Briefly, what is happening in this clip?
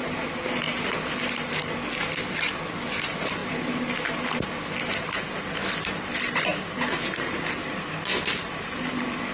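Crunchy foam-bead slime being pressed and kneaded by fingers: irregular crackling and popping clicks as the beads are squeezed through the sticky slime.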